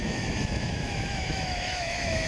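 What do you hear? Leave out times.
Zipline trolley's pulley wheels running along the steel cable.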